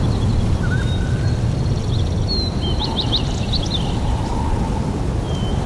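Outdoor ambience: small birds chirping, with a quick burst of several short high chirps about two and a half to three and a half seconds in, over a low steady rumble.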